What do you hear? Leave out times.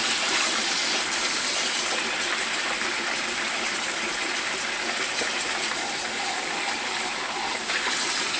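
A pork chop sizzling in hot oil inside a covered Presto electric fryer: a steady hiss with a few sharper pops.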